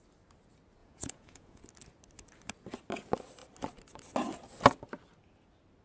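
Crinkly rustling and light clicks from handling, a scattered run starting about half a second in, the sharpest click near the end of the run.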